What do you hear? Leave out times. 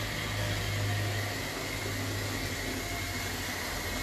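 Model Co-Bo diesel locomotive running around a model railway with a rake of Hornby Dublo coaches.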